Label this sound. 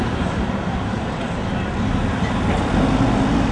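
streetcar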